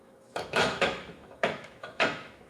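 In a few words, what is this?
espresso machine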